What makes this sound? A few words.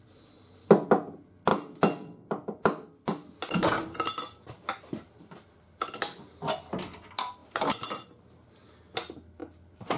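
hammer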